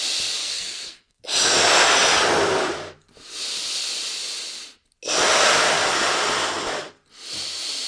Sound effects > Natural elements and explosions
Inflating balloon and tying knot 2
Subject : A dude Inflating a balloon. Then tying a knot (over two fingers, pinch it, pass the band over) Date YMD : 2025 July 25 Location : Indoors. Rode NT5 with a NT45-o Omni capsule. Weather : Processing : Trimmed and normalised in Audacity.
FR-AV2, inflate, Rode, NT45-o, Tascam, omni, omni-mic, knot, ballon, blowing, Inflating, indoor, mouth, Balloon, male, human, unprocessed, rubber, NT5-o, NT5o, tying, baloon